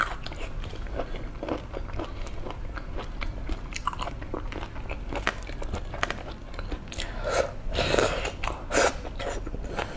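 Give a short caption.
Close-miked eating of raw shrimp: continuous biting and chewing made of many small, irregular clicks, with a few louder bites.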